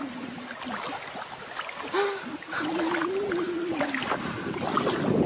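Shallow water splashing as a pug held up by its harness paddles its legs at the surface, growing louder near the end. In the middle there is a long, wavering vocal sound.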